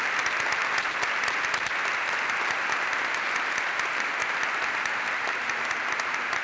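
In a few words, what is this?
applause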